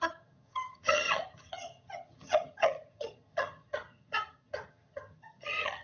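A cat making a rapid string of short cries that fall in pitch, about three a second, with a longer rising-and-falling meow about half a second in and another near the end.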